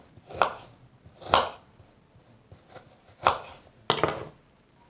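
Kitchen knife chopping raw quince on a wooden cutting board: separate cuts with pauses between them, the last two close together near the end.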